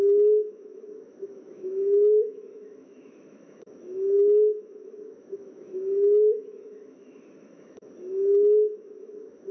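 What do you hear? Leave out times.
Common emerald dove cooing.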